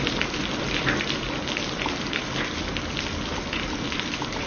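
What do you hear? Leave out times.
Steady heavy rain pouring off a roof's edge and splashing, with many separate drop hits through the constant hiss.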